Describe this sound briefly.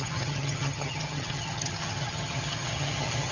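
The 1971 Chevrolet ambulance's engine idling steadily after sitting in a barn, started on a fresh battery.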